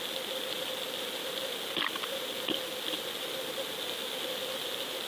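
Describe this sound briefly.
Steady underwater hiss picked up by a camera sealed in a waterproof housing on a fishing rig deep in the sea.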